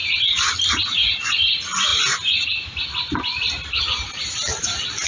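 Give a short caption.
Small birds chirping: many short, high calls overlapping, with a few soft clicks among them.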